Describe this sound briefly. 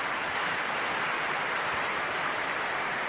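A large audience applauding steadily in a big hall, a dense even patter of many hands clapping.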